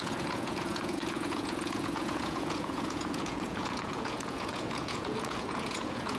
The horse-drawn carriages Fiaker crossing the place. You hear the noise of cars, bikes and Fiaker on cobbled pavement.